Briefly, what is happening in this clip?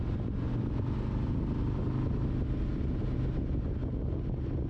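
Harley-Davidson bagger's V-twin engine and exhaust running at road speed, a steady deep engine note under road and wind noise.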